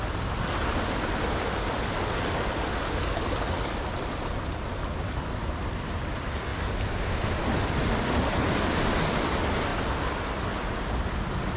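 Ocean surf washing and breaking against the boulders of a rock jetty, a steady rush of water that swells louder a little past the middle.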